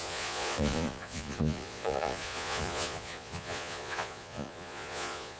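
Handling noises from a Stihl MS 180 chainsaw with its engine off: the plastic housing and handle knocking and scraping on a concrete floor as the saw is turned over and its rear controls are worked by hand. Irregular knocks and rubs, the loudest about one and a half seconds in.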